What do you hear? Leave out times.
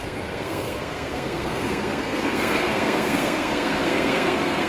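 Bucharest Metro train, an Astra IVA car heard from inside, pulling out of a station and accelerating into the tunnel.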